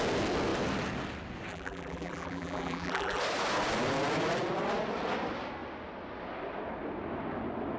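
Fighter jet engines roaring as jets pass at high power: one loud low pass at the start, then another jet sweeping overhead about two and a half seconds in with a phasing, whooshing roar that eases off toward the end.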